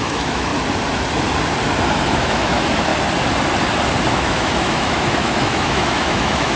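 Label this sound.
creek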